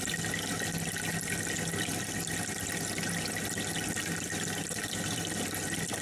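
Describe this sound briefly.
Aquarium water trickling and bubbling steadily, with a faint steady hum underneath.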